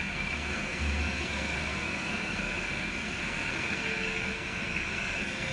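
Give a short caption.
Steady rush of wind over the body-mounted camera's microphone as a wingsuit flies at speed, with no break for the whole stretch.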